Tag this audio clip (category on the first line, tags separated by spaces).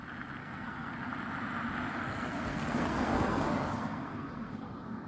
Sound effects > Vehicles
asphalt-road car moderate-speed passing-by studded-tires wet-road